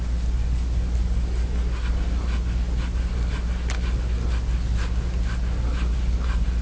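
A handheld soft-tissue scraping tool dragged in short strokes over the bare skin of a back, a dry scratching that repeats about twice a second from about two seconds in.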